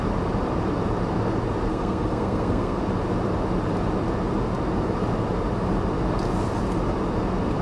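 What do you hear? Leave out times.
Steady rush of blizzard wind and vehicle road noise while driving on snow-covered roads.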